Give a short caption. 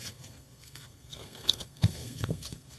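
Pokémon trading cards handled and gathered into a stack in the hands: faint, scattered rustles and sharp clicks of card stock sliding and tapping together.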